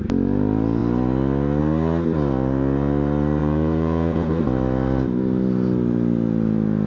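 Benelli 302S's 300cc parallel-twin engine accelerating through the gears: its pitch climbs, drops sharply at shifts about two and four and a half seconds in, then falls slowly as the throttle eases off.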